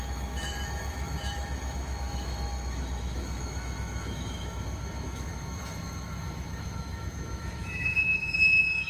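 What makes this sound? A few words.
freight train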